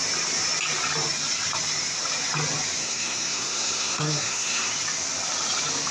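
Chicken and potato curry sizzling steadily in ghee as it is stirred, with about five short knocks of the spoon against the pot.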